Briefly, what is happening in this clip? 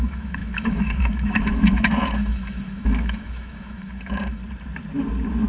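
Wind rumbling on the microphone over water rushing and slapping against a boat's hull as it sails through choppy water. Occasional sharper splashes and knocks come from wave slaps on the hull.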